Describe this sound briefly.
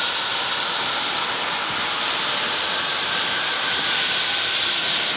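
A metre-gauge steam locomotive hissing steadily as it moves off slowly.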